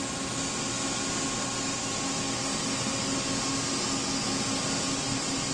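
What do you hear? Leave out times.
Steady hum of running machinery: an even hiss with a steady droning tone underneath and a few fainter steady tones above it.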